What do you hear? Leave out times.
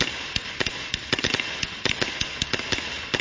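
Fireworks finale: a dense, unbroken run of rapid bangs and crackles from volleys of comets, fans of gold sparks and bursting shells, with a steady hiss underneath.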